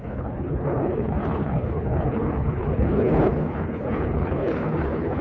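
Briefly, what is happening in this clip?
Lockheed Martin F-35A fighter's single Pratt & Whitney F135 turbofan overhead during a high-G manoeuvre.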